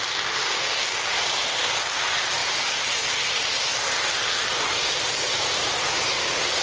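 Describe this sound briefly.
Jet engines of a line of BAE Hawk T1 trainers running on the ground at a distance: a steady, high-pitched rushing noise that holds level throughout.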